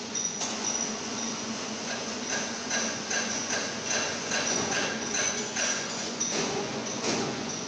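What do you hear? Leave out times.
Factory workshop din.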